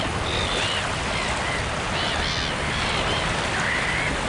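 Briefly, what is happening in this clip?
A steady rush of water.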